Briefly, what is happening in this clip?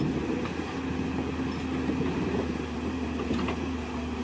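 Tata Hitachi hydraulic excavator's diesel engine running steadily under working load, with a constant hum and whine.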